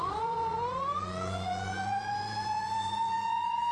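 Fire engine siren wailing, its pitch climbing slowly the whole time, with a brief level step early on, over a steady low hum.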